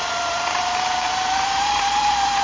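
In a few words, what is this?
toy motor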